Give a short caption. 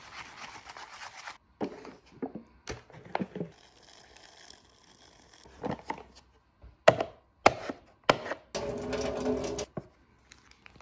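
Cup ramen being handled and mixed: seasoning and sauce packets crinkling and tearing open, and metal chopsticks clicking and scraping against the paper cup while stirring the noodles. Sharp clicks come in runs with stretches of rustling between.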